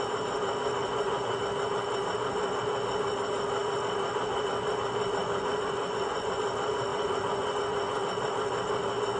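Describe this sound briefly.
Diesel-locomotive sound from a Loksound 5 DCC decoder, played through the small speaker of an HO scale WDG4 model running on rollers: a steady drone with a held hum that does not change.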